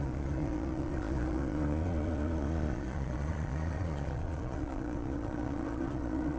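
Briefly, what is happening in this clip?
Yamaha TT-R230 dirt bike's single-cylinder four-stroke engine running steadily while riding a dirt trail.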